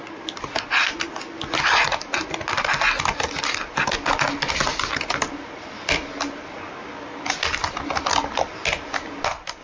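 Computer keyboard typing: quick irregular runs of key clicks, thinning out in the second half into a few louder single key strikes.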